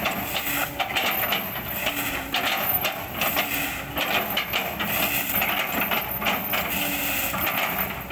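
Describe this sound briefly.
Excavator bucket chopping an old oil palm trunk into chips.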